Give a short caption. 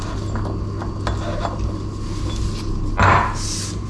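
A chef's knife chopping on a wooden cutting board.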